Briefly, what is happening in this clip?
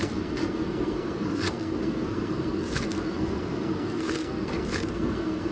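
Chinese cleaver chopping green onions on a wooden cutting board.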